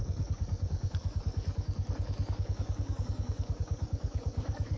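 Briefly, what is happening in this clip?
Royal Enfield motorcycle engine running at low speed under load, pulling the bike over a rocky track with a steady, even beat.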